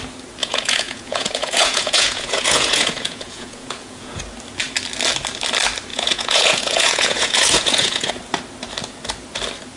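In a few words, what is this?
foil card pack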